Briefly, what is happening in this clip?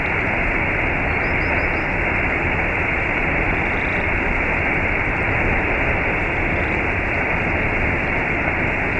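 Small waterfall pouring over a rock ledge and splashing into a shallow rocky pool, a steady, unbroken rush of falling water.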